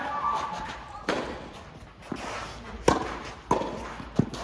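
Tennis ball being struck by rackets and bouncing during a doubles rally: about six sharp pops spread unevenly over five seconds.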